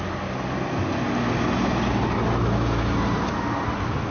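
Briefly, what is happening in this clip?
Road vehicle passing on the street.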